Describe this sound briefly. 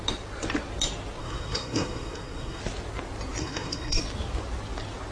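A metal spoon clinking and tapping against a glass and dishes at a table in scattered light strikes.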